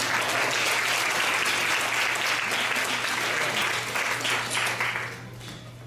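Audience applauding: many hands clapping in a dense patter that dies away about five seconds in.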